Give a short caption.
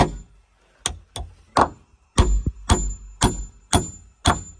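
Claw hammer driving nails into timber.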